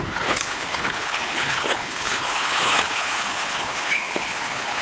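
Skate blades carving and hissing on rink ice as the camera-wearing player skates hard, with a few sharp clacks of sticks or puck.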